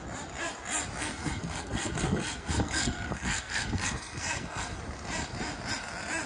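Small nitro (glow-fuel) engine of a Kyosho Inferno NEO ST 3.0 RC truck running unevenly, with a wavering high tone and dense irregular clicks and rattling over it.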